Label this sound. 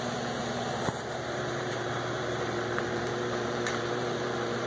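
cutting torch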